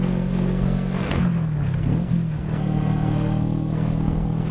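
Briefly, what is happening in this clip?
CFMoto NK400 motorcycle engine running at a steady cruise.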